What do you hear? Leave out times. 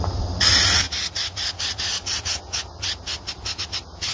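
Aerosol can of high-heat spray paint hissing in short bursts.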